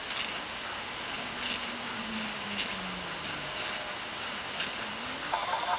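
Two felt-tip pens scratching lightly on paper as shapes are drawn with both hands at once, heard as faint, scattered scratchy ticks.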